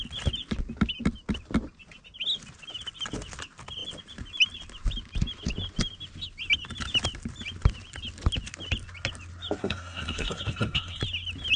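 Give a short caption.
Baby chicks peeping nonstop, many short high chirps overlapping, with frequent small sharp ticks among them.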